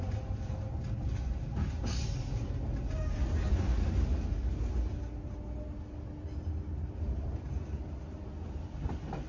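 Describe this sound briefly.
ÖBB class 4020 electric multiple unit accelerating, heard from inside the passenger car.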